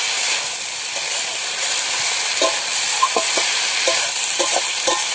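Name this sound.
frying food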